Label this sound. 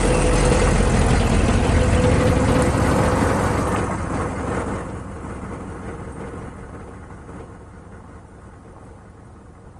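truck engine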